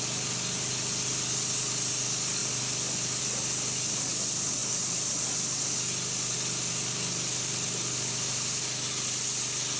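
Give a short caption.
Pressure washer running steadily, its wand spraying water to rinse a car: a constant pump hum under a hiss of spray.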